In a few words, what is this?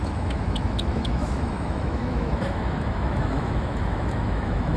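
traffic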